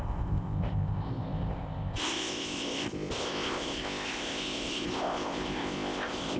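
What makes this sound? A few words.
pressure washer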